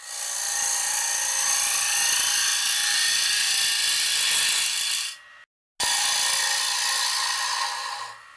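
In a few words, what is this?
wood lathe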